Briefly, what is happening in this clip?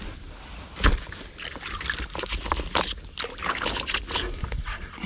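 Kayak hull brushing along bankside reeds and brush.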